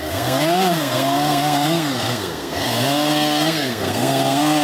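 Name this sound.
chainsaw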